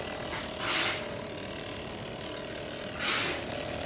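Cordless percussion massage gun running at its strong setting, its motor giving a quiet, steady hum. Two brief rushes of hiss stand out, about a second in and near the end.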